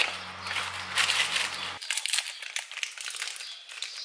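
Kinder Happy Hippo packaging rustling and crinkling as the biscuits are taken out and set down, with small clicks and taps. A low steady hum cuts off suddenly about halfway through.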